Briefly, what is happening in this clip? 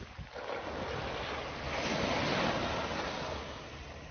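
Small waves breaking and washing up a sandy shore.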